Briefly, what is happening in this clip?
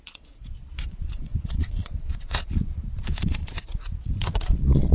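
Metal blade chipping and scraping rock oysters off shoreline rock.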